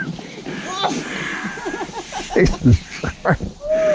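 A person laughing in several short bursts in the second half, ending in a spoken word.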